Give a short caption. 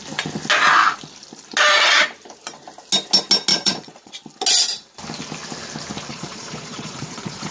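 A metal ladle stirring and scraping in a large aluminium pot of biryani, in several separate strokes with a quick run of clinks, as the just-added rice is turned lightly in the boiling gravy.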